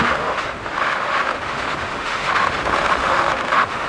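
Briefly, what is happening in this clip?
Wind buffeting the microphone on a moving motorcycle: a loud rushing noise that swells and eases throughout.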